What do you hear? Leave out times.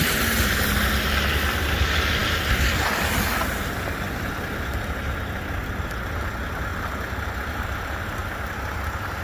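Road traffic passing on a snow-covered road: tyres swishing through slush over a steady low rumble.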